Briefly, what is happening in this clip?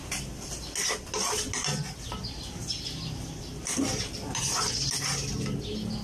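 Metal serving spoon scraping and clinking against a wok as cooked adobo mussels are scooped onto a plate.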